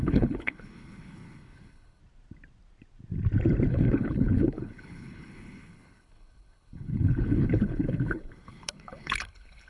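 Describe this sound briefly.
A snorkeler breathing through a snorkel, muffled through the water and the camera housing.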